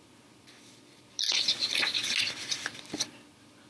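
A picture book's paper page being turned by hand: a short crinkling rustle with a few light clicks, starting about one and a half seconds in and dying away under two seconds later.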